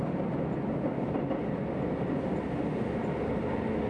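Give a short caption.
Inside a Chiba New Town Railway 9000 series electric train running through a subway tunnel: a steady rush and rumble of wheels on rail.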